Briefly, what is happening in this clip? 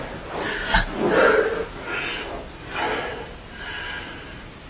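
A man breathing hard, catching his breath in a short rest between exercise sets.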